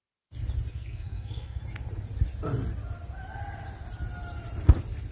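A rooster crows once, about two and a half seconds in, a single drawn-out call over a steady low rumble. Two heavy thumps come near the end and are louder than the crow.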